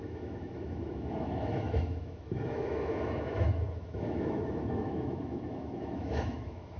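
Amplified experimental sound performance: objects stirred and scraped in a water-filled paddling pool are picked up and played through an amplifier as a low rumbling noise that swells and fades in waves. There is a sharp click about six and a half seconds in and a heavy thump near the end.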